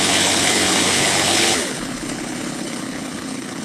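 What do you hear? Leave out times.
Small model V4 engine of an RC car running with the wheels off the ground, driving them through its three-speed centrifugal-clutch transmission.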